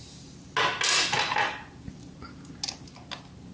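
A short burst of clattering and rustling about a second in, then a few light clicks: hands handling ignition wiring and small metal parts.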